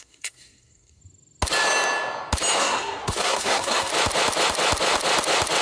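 Glock 19 9mm pistol with a Radian Ramjet barrel and Afterburner compensator fired: two single shots about a second apart, with a metallic ring after them, then a fast string of shots at about four a second that stops shortly before the end.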